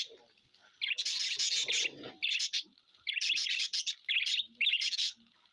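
Caged budgerigars chattering in several bursts of shrill chirps, with short pauses between them.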